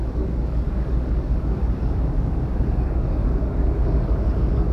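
Steady low rumble of wind buffeting the microphone, cutting out for a moment near the end.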